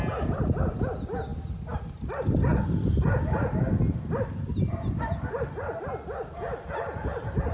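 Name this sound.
dog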